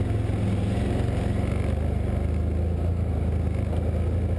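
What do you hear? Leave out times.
2013 Can-Am Outlander 1000 Max XT ATV's Rotax V-twin engine running steadily under way.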